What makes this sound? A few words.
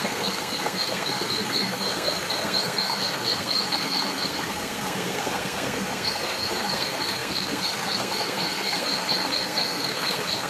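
frog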